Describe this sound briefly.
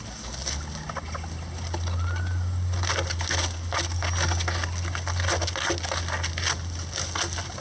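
Lavender Old English Game bantam chickens in a nest: soft clucks and bursts of rustling and crackling in the dry straw and twigs.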